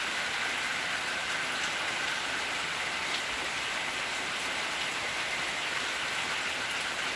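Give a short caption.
Steady rain falling, with a faint steady high tone underneath.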